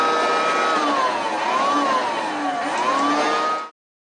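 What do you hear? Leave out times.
Toy vacuum cleaner whirring with a steady whine.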